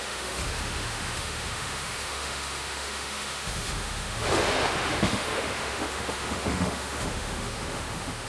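Heavy rain falling with thunder rumbling low, and a louder rush of noise about four and a half seconds in that dies away over the next few seconds.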